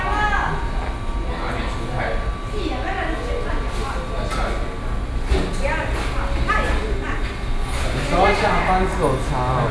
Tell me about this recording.
In the fast food restaurant, McDonald's, Please turn up the volume, Binaural recordings, Zoom H4n+ Soundman OKM II